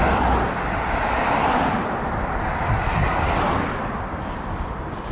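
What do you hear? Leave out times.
A motor vehicle passing.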